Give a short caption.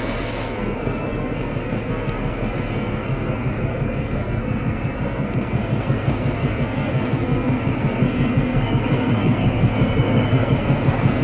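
Narrow-gauge diesel locomotive of the Kalka–Shimla toy train running slowly past, its engine beating with a steady low throb.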